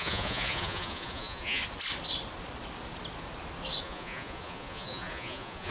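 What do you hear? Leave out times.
Starlings at a hanging bird feeder: short high chirps throughout, with a few louder bursts of wing flapping as birds fly on and off.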